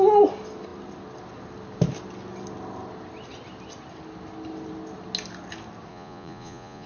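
Drinking from a mug: a short pitched mouth sound just under half a second in, then a single sharp knock about one and a half seconds in as the mug is set down. A few small clicks and rustles of handling food follow near the end.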